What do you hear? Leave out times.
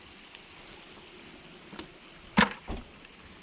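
Light rain falling steadily.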